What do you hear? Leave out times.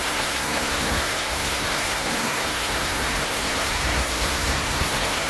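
Waterfall cascading down a rock face into a plunge pool: a steady, even rush of falling and splashing water.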